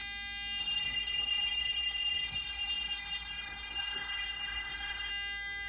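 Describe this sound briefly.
A steady electrical buzz made of several constant high tones over a low hum.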